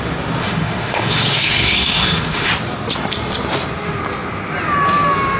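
A small metal bowl of milk clinks and scrapes on concrete steps as it is set down, with several sharp clicks. A cat meows once, about four and a half seconds in.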